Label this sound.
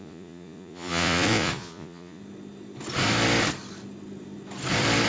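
sewing machine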